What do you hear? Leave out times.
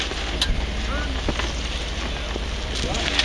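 Four-door Jeep Wrangler JK engine revving in bursts, its pitch rising and falling, as the Jeep crawls under load up a steep rock ledge.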